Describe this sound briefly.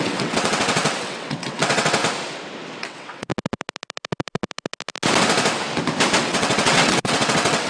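Machine guns firing on a firing line: long, nearly unbroken bursts of automatic fire.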